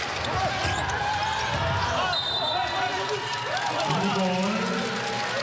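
Live arena sound of a professional basketball game: a basketball bouncing on the hardwood court amid voices in the hall, with a voice calling out more loudly from about three and a half seconds in.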